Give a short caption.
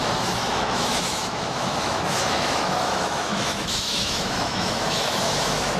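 Baldwin 2-8-2 Mikado steam locomotive working slowly toward the microphone with its cylinder cocks open, blowing steam. The noise is steady and loud.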